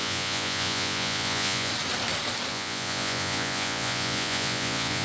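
Hornby Class 4F OO gauge model locomotive, driven by the motor in the engine, running along the layout on a test run after repair with a train of freight vans. A steady low motor hum under the even rolling noise of the model wheels on the rails.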